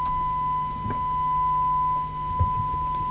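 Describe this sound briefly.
A steady single-pitch test tone from a signal generator, received by a repaired Amstrad CB901 CB radio and heard through its loudspeaker. The radio is showing S9 and is holding the signal after transmit.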